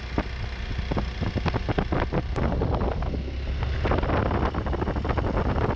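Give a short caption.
Motorcycle ridden on a rough mountain road, heard from the rider's position: wind buffeting the microphone over the engine's low rumble, with many short knocks from the bumpy surface.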